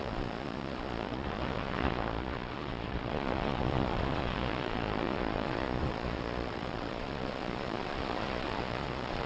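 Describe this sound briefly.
Ocean surf surging and breaking against a rocky shoreline close by, in a steady wash that swells and eases, with wind buffeting the microphone.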